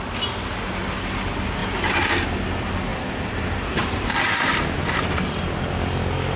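An engine running steadily with a low hum, growing a little louder toward the end, with two short bursts of rustling about one and a half and four seconds in.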